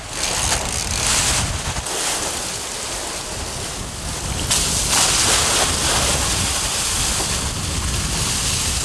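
Rough-sea waves and spray rushing along a sailing trimaran's hull, surging louder now and then, with heavy wind buffeting the microphone.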